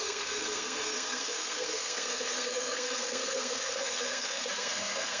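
Water from a tap running steadily into a stainless steel jug as it fills.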